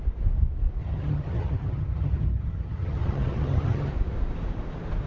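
Wind buffeting the microphone with a gusty low rumble, while an approaching subway train's wheel and rail noise swells into a broad hiss from about halfway through.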